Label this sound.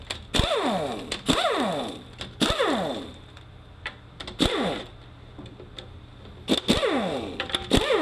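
air ratchet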